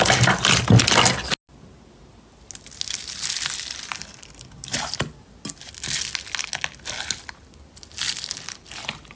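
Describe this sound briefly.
Hands working slime.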